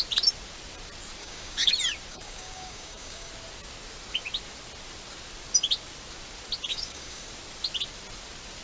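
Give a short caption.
Small songbirds calling with many short, high chirps and tweets scattered throughout, some in quick little runs.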